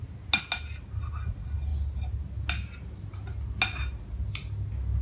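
Metal spoon clinking against a serving bowl and plate while food is scooped: a few sharp clinks spread a second or so apart.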